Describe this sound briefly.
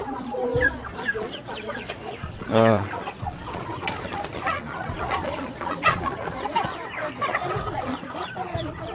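A flock of heritage-breed chickens clucking, many short calls overlapping without a break while the birds feed.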